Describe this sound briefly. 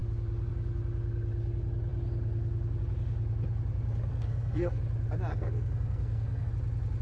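Can-Am Commander side-by-side's engine idling steadily, a low even drone that does not rev up or down.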